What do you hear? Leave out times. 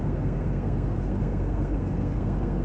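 Helicopter's engine and rotor running at a steady, loud drone with a low, even hum, heard from inside the cabin.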